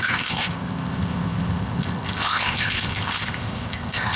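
Hot tea poured from one stainless steel saucepan into another, splashing into the pot in separate pours: one at the start, a longer one in the middle and another beginning near the end. A steady low hum runs underneath.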